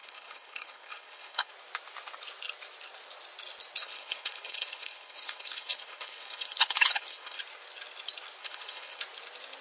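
Small metallic clicks and clinks of a socket ratchet and steel bolts being worked into a cast clutch pressure plate, with a quick run of ratchet clicking about six and a half seconds in.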